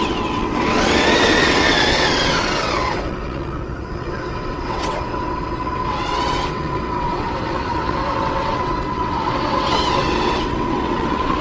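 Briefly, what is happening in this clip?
1:16 scale RC model tanks driving, the Tamiya Leopard 2A6 towing the Hooben T-55: a motor whine that rises and falls in pitch several times as they speed up and slow down, over a steady high tone.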